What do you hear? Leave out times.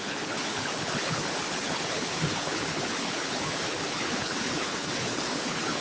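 Heavy tropical downpour: a steady hiss of rain falling hard, with water pouring off a roof edge.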